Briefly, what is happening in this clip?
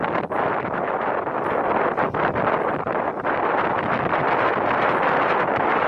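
Steady rushing noise of wind on the microphone.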